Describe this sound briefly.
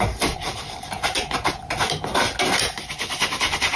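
Palette knife scraping and spreading oil paint on canvas: faint, irregular rubbing strokes, with a few sharper clicks of the knife now and then.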